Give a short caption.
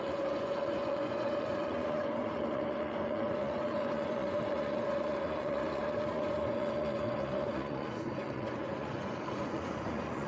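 Sur-Ron X electric dirt bike riding along.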